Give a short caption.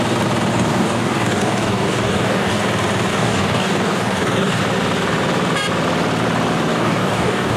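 Small garden tractor engines running steadily as a line of ride-on garden tractors drives slowly past, several engines sounding together.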